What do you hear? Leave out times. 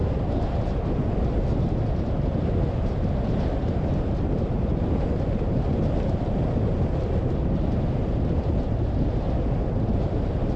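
Steady low road and wind noise of a car driving at an even speed: a constant rumble with no changes.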